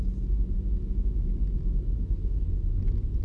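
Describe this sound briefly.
Low, steady rumble of a car's engine and tyres heard from inside the cabin as it drives slowly off the ferry down the vehicle ramp.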